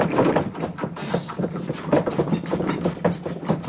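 Rapid, irregular crackling and clattering, a crash-like noise as the plastic toy car tumbles and is set back on its wheels among the action figures.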